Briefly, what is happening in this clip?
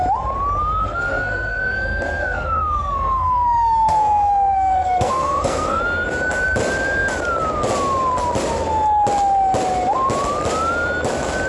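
Fireworks bursting and crackling close overhead.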